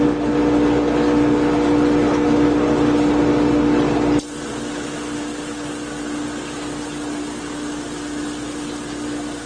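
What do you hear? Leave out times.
Induction hardening machine running with a steady hum of several held tones.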